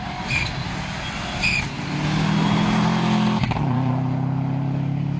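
Rally car engine at high revs under hard acceleration, with two short sharp sounds in the first two seconds. From about two seconds in, a strong, steady engine note is held at high revs.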